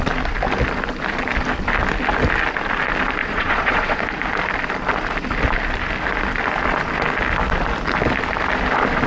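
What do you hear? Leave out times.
Mountain bike tyres crunching and rattling over a rough gravel and stone trail.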